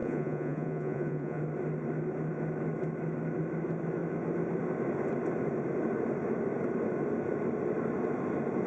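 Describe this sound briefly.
Boeing 737-800's CFM56-7B turbofan engines running steadily at taxi power, heard inside the cabin from a seat over the wing: an even hum and rush.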